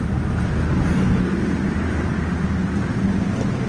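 Steady low machinery drone aboard a large container ship, with a constant low hum.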